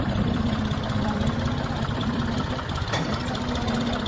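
Diesel engines of a John Deere 5050D and a Swaraj 960 tractor running steadily, hitched together for a tug-of-war, with a sharp click about three seconds in.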